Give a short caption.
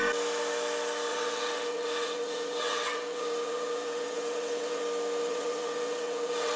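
Talent CNC router spindle running with a steady whine as its compression bit cuts a melamine sheet, under the hiss and rush of dust extraction through the brush-skirted hood.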